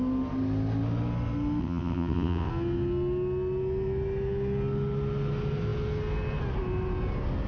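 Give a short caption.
Sport motorcycles ridden hard at high speed, heard from the saddle of a Yamaha FZ6, with a KTM 1290 Super Duke R V-twin on an Akrapovic exhaust alongside and ahead.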